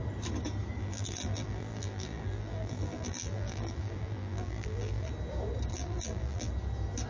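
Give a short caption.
A screwdriver working the screws at the metal hub of an LG top-loading washing machine's pulsator.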